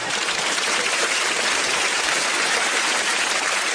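Studio audience applauding, steady clapping.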